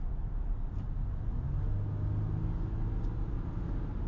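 Low, steady drone of a 2020 Ram 1500 EcoDiesel's 3.0-litre V6 turbodiesel heard from inside the cab as the truck accelerates at highway speed, with road and tyre noise underneath.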